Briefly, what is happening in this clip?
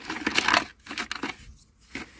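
Brass plumbing fittings clattering as they are handled and sorted.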